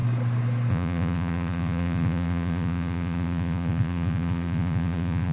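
A steady low hum with a faint hiss, unchanged throughout: the background noise of the narration microphone while nobody speaks.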